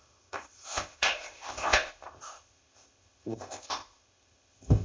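Paper rustling and handling noises in short, irregular bursts, then a single dull thump near the end.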